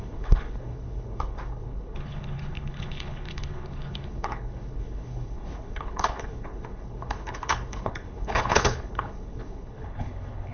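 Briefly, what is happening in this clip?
Irregular small clicks and taps of a nut and bolt being fitted through a tricycle's front fork and wheel axle and tightened by hand.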